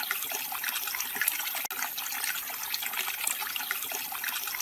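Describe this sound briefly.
A thin stream of water trickling over carved stone and splashing into a small rock pool, running steadily.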